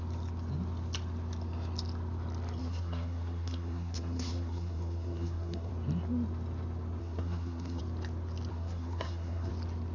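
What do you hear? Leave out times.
People eating with their hands: scattered faint clicks and smacks of chewing and of tearing grilled chicken, over a steady low hum.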